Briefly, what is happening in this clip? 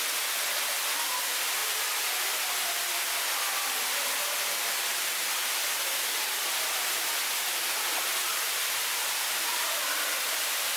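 Steady rushing hiss of background noise at an even level, with faint short chirp-like tones scattered through it.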